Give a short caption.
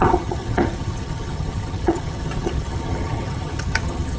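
Black electrical tape being wrapped by hand around a soldered wire splice: faint, scattered clicks and small crackles of the tape and wire being handled.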